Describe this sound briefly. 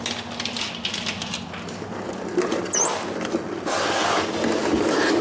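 Irregular metal clunks and scrapes as a removed 231 transfer case is handled and lowered to the floor, with the rustle of someone shifting underneath the vehicle.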